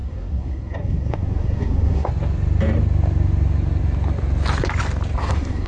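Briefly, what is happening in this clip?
A car's engine runs at low speed as its tyres roll over objects.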